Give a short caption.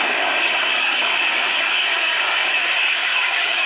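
Peppercorn A1 Pacific steam locomotive 60163 Tornado working hard under a heavy exhaust, a continuous rush of exhaust and running noise with no separate beats. The sound grows brighter as it draws nearer.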